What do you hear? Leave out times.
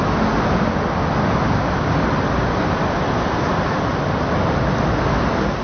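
A KRL Commuter Line JR 205 series electric train running past close by.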